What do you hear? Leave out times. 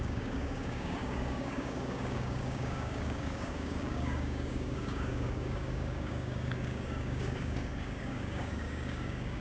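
A steady low rumble that swells and eases.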